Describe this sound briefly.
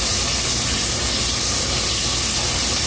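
Food frying in a pan on the stove: a steady sizzle, with a few faint clicks.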